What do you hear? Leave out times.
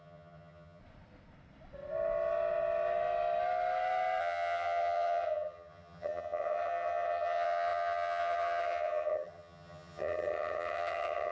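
Steam locomotive's chime whistle blowing several notes at once, in long blasts with short gaps: long, long, short, long, the grade-crossing signal.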